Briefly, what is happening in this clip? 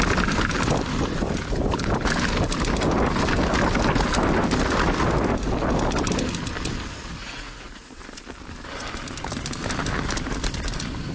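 Mountain bike riding down a dirt trail: tyres on rough ground and the bike clattering and rattling over bumps, with a heavy low rumble on the microphone.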